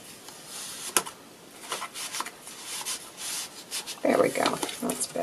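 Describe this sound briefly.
Paper and cardstock handled and rubbed by hand, a soft rustling.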